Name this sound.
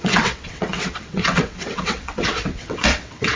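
footsteps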